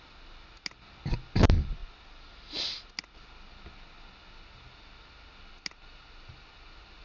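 Computer mouse clicking five times, single sharp clicks spaced a second or more apart, over a steady background hiss. About one and a half seconds in comes a loud low thump, the loudest sound, followed a second later by a short hiss.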